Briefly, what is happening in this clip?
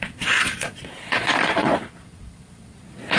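Paper rustling as the pages of a spiral-bound sketchbook are handled and turned: a series of short rustles.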